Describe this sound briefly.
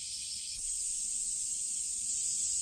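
Cicadas singing in a steady, high-pitched buzzing chorus.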